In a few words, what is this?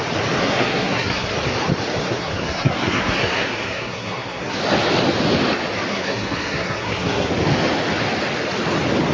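ocean waves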